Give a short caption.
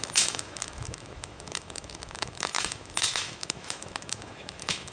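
Wood campfire crackling and popping, with irregular sharp snaps, some loud and some faint.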